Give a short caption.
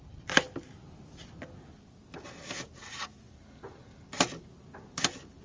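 Chef's knife dicing small potatoes on a plastic cutting board.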